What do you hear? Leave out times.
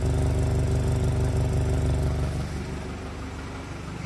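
1985 Toyota pickup's four-cylinder engine idling on its own shortly after a cold start, a little low, which the owner reckons at around 600 rpm.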